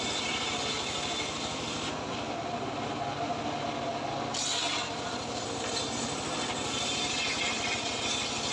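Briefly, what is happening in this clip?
Homemade table-mounted circular saw ripping hard, dry acacia boards, the blade giving a high, gritty sawing sound over a steady machine drone.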